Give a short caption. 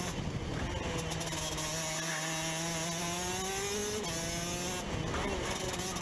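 Rotax DD2 kart's 125 cc two-stroke single-cylinder engine at racing speed, heard onboard.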